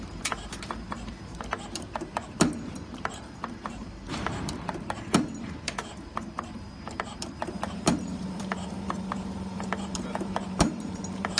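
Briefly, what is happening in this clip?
CNC camless spring forming machine running, its tool slides clicking and knocking rapidly as they bend 1.8 mm wire.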